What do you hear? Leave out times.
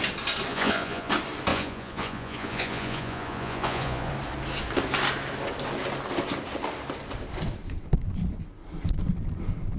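Irregular knocks, scrapes and rustling of a person moving about and handling gear at the foot of a rusty iron ladder in a narrow concrete shaft.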